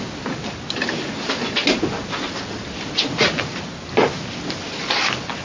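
Kittens play-fighting: scattered light taps and scrabbles of paws and claws on a fabric sofa and a windowsill, with a few sharper clacks, about one and a half seconds in, halfway through and near the end.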